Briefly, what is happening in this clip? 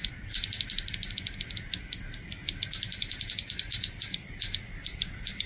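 Small, sharp mechanical clicks in fast, irregular runs with short gaps, a ratchet-like clicking from keyboard parts being worked by hand.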